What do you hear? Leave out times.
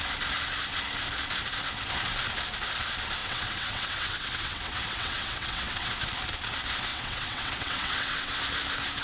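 Motorcycle cruising at steady motorway speed, heard on board: heavy wind rush over a steady engine note.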